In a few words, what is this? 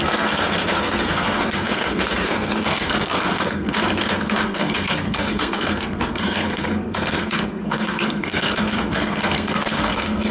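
plastic bag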